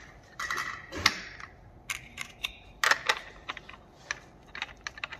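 Clicks and metallic clatter of a cutting disc being fitted onto an angle grinder by hand, the grinder not running: irregular short clicks and scrapes as the disc and flange nut go onto the spindle.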